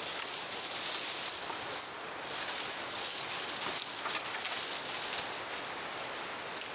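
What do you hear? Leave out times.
Steady rustling hiss of outdoor forest ambience, with a few short chirp-like sounds.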